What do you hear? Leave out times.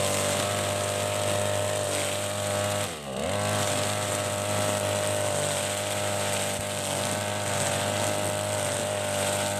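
Backpack brush cutter's petrol engine running at high speed while cutting grass.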